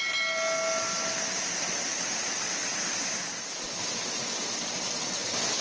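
Steady rush of flowing river water, with a ringing tone fading away in the first second.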